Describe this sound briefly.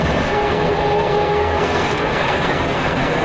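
Scania K280UB city bus on the move, heard from inside the cabin: its rear-mounted 9.3-litre inline five-cylinder turbo diesel and ZF six-speed automatic give a steady drone with a faint whine over road noise.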